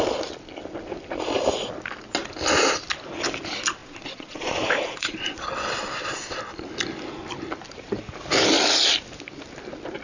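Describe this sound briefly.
Close-up eating sounds.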